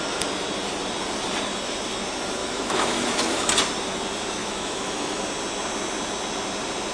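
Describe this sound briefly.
COPE portable dehumidifier running: a steady, even fan-and-machine noise with faint constant tones through it. A few short knocks and clicks come later.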